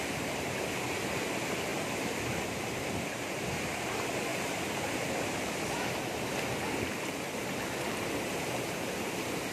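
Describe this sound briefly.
Waterfall plunging into a churning pool: a steady rush of falling and tumbling water.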